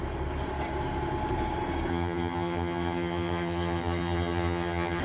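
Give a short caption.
Alishan Forest Railway diesel train passing close by: the red DL-43 locomotive's engine gives a low steady drone as it hauls the passenger cars past, with the wheels rolling on the rails.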